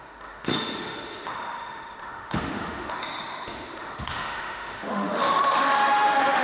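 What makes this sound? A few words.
table tennis ball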